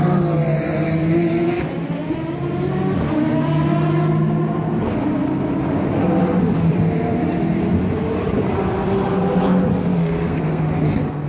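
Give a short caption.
Loud GT race car engines as one car after another accelerates past, each engine note climbing in pitch and dropping back at the gear changes.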